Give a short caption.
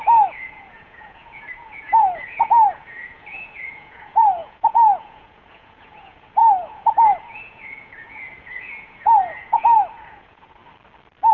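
A scaled dove (fogo-apagou) repeating its coo.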